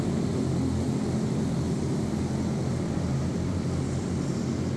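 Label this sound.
race car engines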